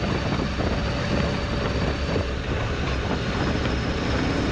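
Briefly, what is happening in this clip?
Kawasaki VN2000 V-twin motorcycle riding at road speed, its engine drone heard under dense wind noise on the microphone.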